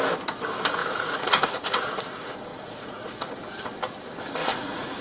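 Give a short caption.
Epson Artisan 700 inkjet printer printing a page after Start is pressed. Short motor whirs alternate with a series of sharp mechanical clicks as the paper is fed through.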